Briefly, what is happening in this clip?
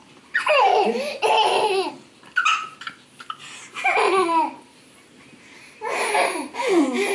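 A toddler laughing in repeated short bursts with gaps between them.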